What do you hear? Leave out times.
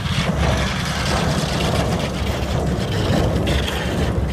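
Unpowered Schweizer SGS 2-33 glider rolling out over grass after touchdown: a steady rushing rumble from its wheel and skid on the turf, mixed with wind on the microphone, and a few light bumps.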